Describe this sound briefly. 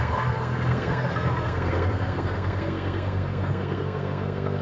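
Jeepney's diesel engine running steadily while the vehicle is under way, heard from on board, with road noise from the passing traffic.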